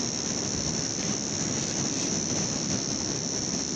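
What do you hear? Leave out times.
Steady wash of ocean surf with a constant high-pitched drone of insects over it.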